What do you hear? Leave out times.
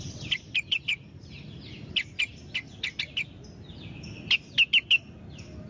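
Sooty-headed bulbul (kutilang) calling: many short, sharp chirps in quick runs and clusters, some of them very loud.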